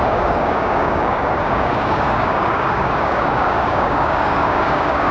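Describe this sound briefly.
Heavy motorway traffic, lorries and cars passing below, giving a steady rush of tyre and engine noise that swells a little as nearer vehicles go by.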